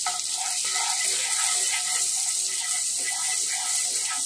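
Butter sizzling as it melts and foams in a hot nonstick frying pan, a steady hiss, with a wooden spatula stirring through it.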